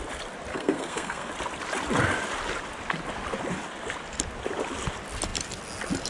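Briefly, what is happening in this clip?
Steady rush of shallow creek water, with a few brief clicks and knocks close by.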